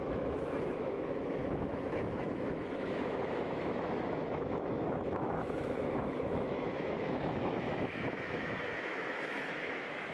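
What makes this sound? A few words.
skateboard wheels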